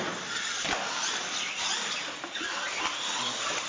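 Radio-controlled monster trucks racing: their electric motors whine, rising and falling in pitch as the throttle is worked, with one knock about a second in.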